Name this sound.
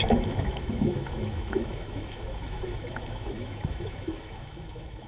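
water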